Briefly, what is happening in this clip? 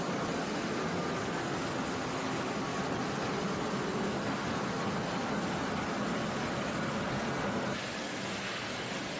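LDPE film washing line running.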